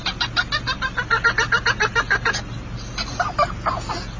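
Boston terrier vocalising in a fast run of short, high whining yips, about seven a second for some three seconds, then a few more, over the car's steady low hum.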